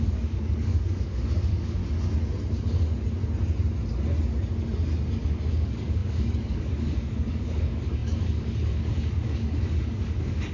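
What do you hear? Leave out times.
Freight train hopper cars rolling past close by: a steady deep rumble of steel wheels on the rails.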